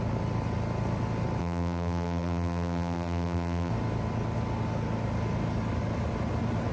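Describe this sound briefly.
2016 Trane XR14 3-ton heat pump's outdoor unit running steadily in cooling mode: the Alliance scroll compressor's steady low hum under the condenser fan's airflow noise, with a faint high tone above.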